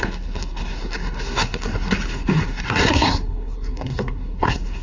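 Small paperboard carton being opened by hand, with its tuck flap pulled open and the box handled. It makes light rubbing and scraping with a few small clicks, and a longer rustle about three seconds in.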